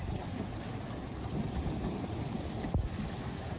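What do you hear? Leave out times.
Choppy river water washing and splashing against a grounded sailing yacht's hull and a stone breakwater, with wind buffeting the microphone.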